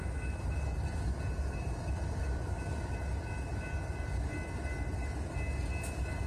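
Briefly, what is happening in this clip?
A BNSF GE ES44C4 diesel-electric locomotive, with its GEVO V12 engine, running at a standstill with a steady low rumble.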